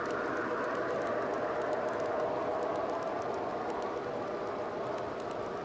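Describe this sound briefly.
G scale model freight cars rolling past on garden railroad track: a steady rolling noise with a run of light, quick clicks as the wheels cross the rail joints.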